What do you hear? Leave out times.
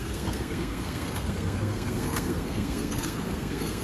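Muddy floodwater rushing fast across the ground in a steady, noisy wash, with wind buffeting the microphone.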